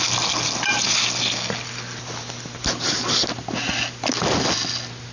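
Water at the boil in a titanium kettle, its hissing bubbling fading over the first couple of seconds as the kettle is lifted off the alcohol stove. A few light clicks and knocks as the kettle is handled.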